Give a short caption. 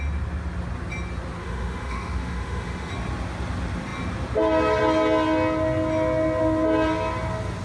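Trains at a station: a diesel train's low rumble runs throughout under a steadily ringing bell.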